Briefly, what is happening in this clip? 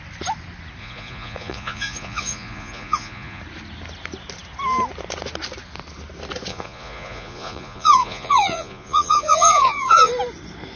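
Seven-week-old puppies whimpering and yipping in many short, high cries that bend up and down.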